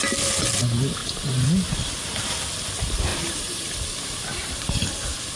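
Sliced onions frying in oil in a stainless steel bowl, sizzling loudly while a wooden spoon stirs and scrapes against the steel. About half a second in, the sizzle drops suddenly to a quiet hiss, with occasional taps of the spoon.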